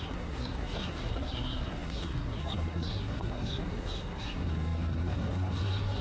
Bulevardul Corneliul Coposu, street